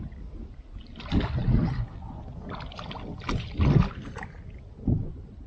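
A small hooked fish splashing and thrashing at the surface of a shallow creek as it is reeled in and lifted out, in irregular splashy bursts over a steady hiss of running water.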